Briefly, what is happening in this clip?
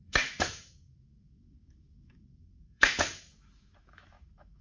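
Pneumatic upholstery stapler firing staples through faux-leather vinyl into a wooden console: seven sharp shots at uneven intervals, each with a brief hiss of air after it.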